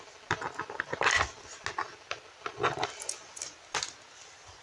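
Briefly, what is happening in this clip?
Handling noise of toys being moved about a plastic toy castle playset: irregular rustles of fabric and light plastic clicks and taps.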